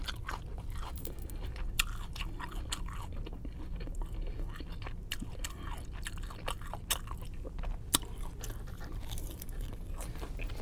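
Close-up chewing of a mouthful of romaine lettuce wrap, wet chewing broken by scattered crisp crunches.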